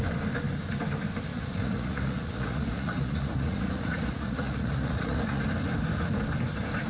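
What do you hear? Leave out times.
Fiat-Hitachi W190 wheel loader's diesel engine working under load while its bucket pushes stones and debris along a gravel road, with rocks grinding and crunching under the bucket and chained tyres.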